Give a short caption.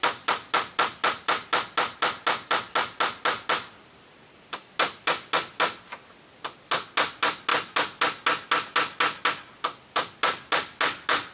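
Small hammer driving a nail through split-bamboo roofing into the timber frame: a few single taps.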